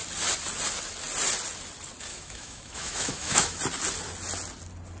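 Thin plastic bags rustling and crinkling as hands rummage through a cardboard box, with louder handling at the start and again about three and a half seconds in.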